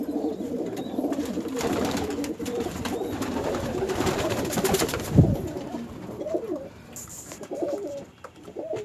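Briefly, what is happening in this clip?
A flock of domestic pigeons cooing together, many overlapping low calls with no break. A few sharp knocks cut through.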